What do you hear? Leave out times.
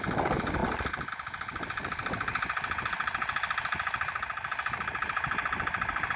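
A two-wheel walk-behind tractor's engine runs steadily under load, pulling an adjustable ridging plough through the soil.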